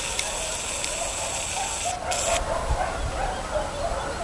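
Dogs barking faintly, with wind rumbling on the microphone.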